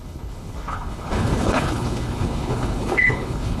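Timer beeping once, a short high tone near the end, over a low steady hum, with a brief rustle or knock shortly before. The beep signals that the bread's baking time is up.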